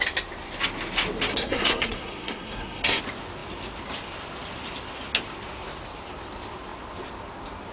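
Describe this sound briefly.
Mouth sounds of a person tasting a spoonful of chilli sauce: scattered short lip smacks and tongue clicks.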